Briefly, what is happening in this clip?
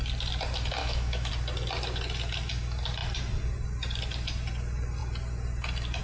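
Computer keyboard typing in quick runs of keystrokes separated by short pauses.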